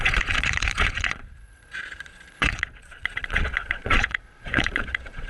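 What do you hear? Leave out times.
A Traxxas RC car's motor and drivetrain whining in throttle bursts as the car drives over snow, picked up by a camera mounted on the car.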